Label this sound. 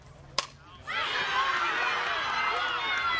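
bat hit, crowd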